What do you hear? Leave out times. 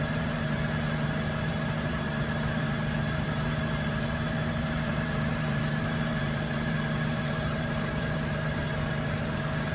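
1962 Hiller UH-12E helicopter in steady cruise flight, its Lycoming VO-540 six-cylinder piston engine and rotor heard from inside the cockpit. The result is an unchanging drone with a few held tones.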